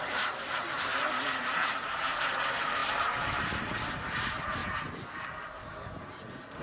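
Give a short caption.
Turbine engine of a giant-scale radio-controlled F-15 Eagle model jet in flight: a continuous jet whine and rush whose pitch wavers up and down as the model manoeuvres and passes.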